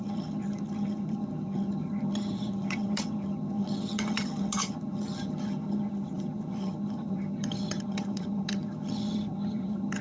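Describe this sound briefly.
Metal spoon clinking now and then against a stainless steel saucepan and a glass dish while mashed potato is scooped and spread onto a pie, a few sharp clicks in all, over a steady low hum.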